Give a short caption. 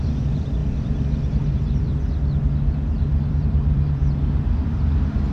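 Boeing 787-8 airliner's Rolls-Royce Trent 1000 turbofans running at taxi power: a steady low drone with engine hiss above it as the jet taxis past.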